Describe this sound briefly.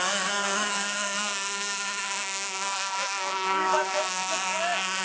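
Stock Zenoah 260 two-stroke gas engine of an RC racing catamaran running at high revs on the water, a buzzing note whose pitch wavers as the boat runs.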